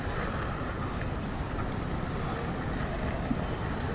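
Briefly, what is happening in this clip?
Steady low outdoor rumble, with wind buffeting the microphone.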